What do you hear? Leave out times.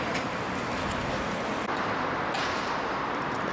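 Steady rolling noise of scooter wheels over stone paving.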